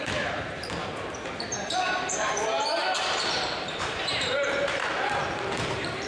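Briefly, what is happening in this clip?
Live basketball game sound in an echoing gym: the ball bouncing on the hardwood floor, sneakers squeaking, and players and coaches calling out.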